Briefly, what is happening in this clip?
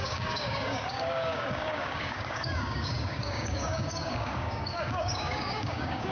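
Basketball being dribbled on a hardwood court, its bounces knocking repeatedly, with sneakers squeaking on the floor and players calling out.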